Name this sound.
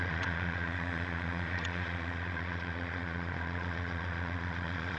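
diesel locomotive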